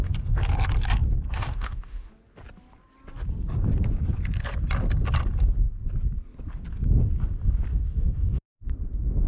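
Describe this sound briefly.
Wind buffeting the microphone, with a hiker's footsteps on a rocky path.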